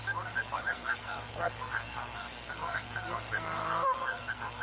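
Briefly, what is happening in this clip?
Geese flying past and honking.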